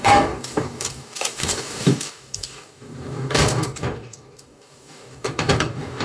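Foil-lined metal roasting tray slid into an oven and set in place, with scraping and knocking of metal on metal. The loudest knock comes about three and a half seconds in, and a few lighter knocks follow.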